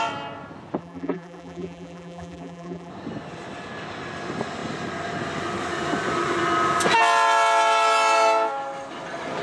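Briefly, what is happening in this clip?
Horn of a CP AC4400CW diesel locomotive leading an empty coal train.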